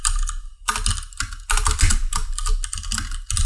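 Typing on a computer keyboard: quick runs of key clicks with a couple of short pauses, as a message is typed out.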